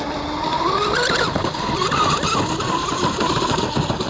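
Pro Boat Blackjack 42 RC boat's brushless motor whining as the throttle is opened, the pitch climbing over the first second or so to a high whine held near full throttle, with rough, crackling noise beneath it.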